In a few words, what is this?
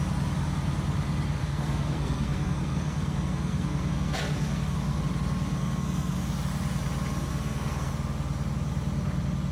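motor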